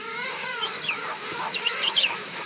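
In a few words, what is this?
elephant seal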